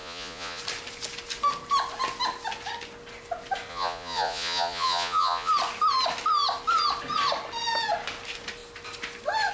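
Five-week-old Pointer puppy whining and yipping at play: a run of about a dozen short, high calls, each dropping in pitch, roughly two a second, starting about one and a half seconds in and stopping a couple of seconds before the end. Paws patter and scrabble on the paper flooring.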